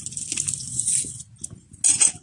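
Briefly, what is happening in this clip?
Stainless steel knife and fork cutting into steamed chicken on a china plate: soft scraping and scattered light clicks.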